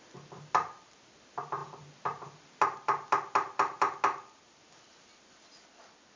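A small cast pewter lamp flower on its brass stem knocked against a wooden bench block: one sharp knock, a few lighter taps, then a quick run of about seven knocks, shaking loose the dirt packed inside it.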